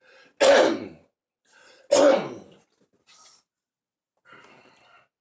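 A person's breath, two sharp, loud puffs about a second and a half apart, each trailing off quickly, with a few faint breaths after them.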